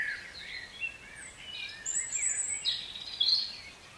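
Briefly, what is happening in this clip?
Small birds chirping and twittering in busy bursts, with quieter spells between.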